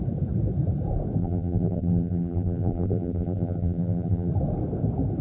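Steady low rumbling drone with no clear pitch. A hissing sound turns suddenly muffled just after the start, as if the high end were cut away, and the low rumble carries on.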